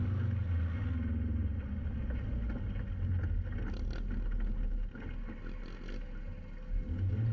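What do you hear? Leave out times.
Joyner 1100 Sand Viper sand rail's 1.1-litre three-cylinder engine running under load on the dunes, heard close from onboard, its revs rising and falling with the throttle.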